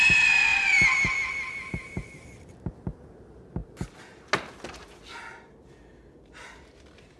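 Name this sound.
scream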